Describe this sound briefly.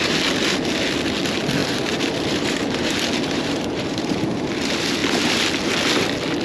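Thin black plastic trash bags crinkling and rustling steadily as hands pull them open and rummage through them.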